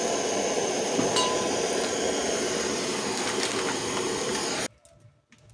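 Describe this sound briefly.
Butane gas torch burning with a steady hiss against the front glass of a Sony Trinitron CRT monitor.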